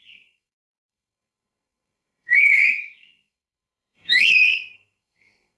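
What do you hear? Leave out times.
Black-capped lory calling.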